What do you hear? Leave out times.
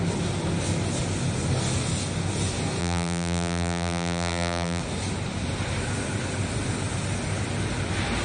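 Water jet from a car-wash hose spraying the underside of a car raised on a lift, a steady hiss.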